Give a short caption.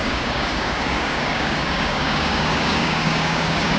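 Urban road traffic: a steady wash of passing vehicles with a low engine rumble.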